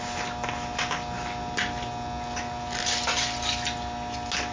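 Scattered light clicks and small handling noises, about half a dozen, over a faint steady electrical hum.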